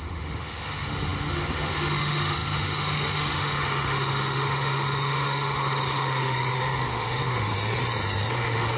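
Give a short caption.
New Holland TM120 tractor's diesel engine running hard at steady high revs while pulling a weight-transfer sled.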